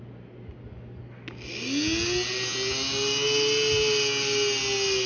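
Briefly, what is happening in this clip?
Rebuilt Federal Signal Aerodynic light bar DC motor switched on with a click, spinning up with a rising whine to a steady high hum and hiss, its commutator freshly cleaned and resurfaced.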